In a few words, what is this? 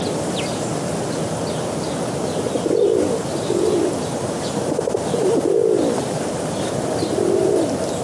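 pigeon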